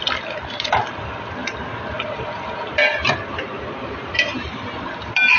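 Steel bowl and spoon clinking and scraping against a stainless steel pot as paneer cubes are tipped into tomato gravy and stirred, several sharp ringing metal clinks over a steady background hiss.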